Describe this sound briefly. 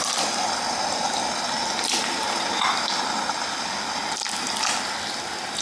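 Wooden spoon scooping soft roasted squash and dropping it into broth in an enamelled cast-iron pot: faint wet squishes and plops, with about five sharp ticks of the spoon against the bowl and pot.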